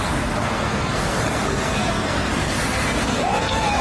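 Steady rumble and hiss of road traffic picked up outdoors by a phone microphone, with a short tone that rises and falls near the end.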